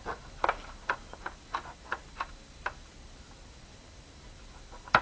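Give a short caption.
Plastic insulation sheet being handled and pressed into a monitor's metal chassis.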